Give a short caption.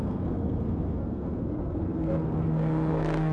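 Police patrol car at about 110 mph: steady loud roar of wind, tyres and engine.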